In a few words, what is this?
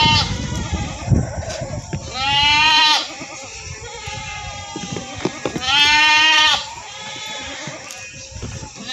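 goat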